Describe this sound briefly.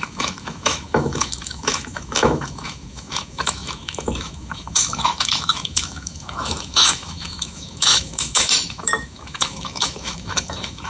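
Close-up chewing of a person eating chicken and mustard greens in coconut-milk sauce with her fingers: short clicks and mouth sounds at an irregular pace.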